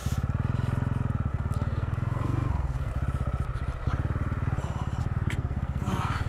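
TVS Ronin 225's single-cylinder engine running steadily, its evenly spaced exhaust pulses heard one by one.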